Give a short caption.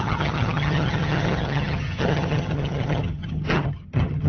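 An RC car running flat out with a dense rushing noise.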